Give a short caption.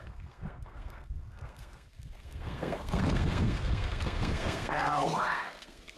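Boots scuffing and sliding down a steep slope of loose dirt and gravel, with crunching steps and small stones skittering.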